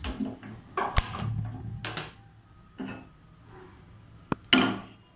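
Knocks and clatters of cookware being handled at a gas stove, ending in a sharp click and then the loudest clunk about four and a half seconds in as a kadai is set down on the burner's metal pan support.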